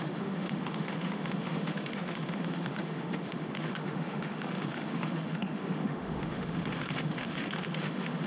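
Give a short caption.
Steady rain falling, with a dense run of small ticks from drops striking surfaces close by.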